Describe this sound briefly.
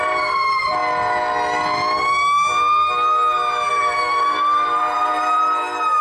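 Several fire engine sirens wailing at once and overlapping.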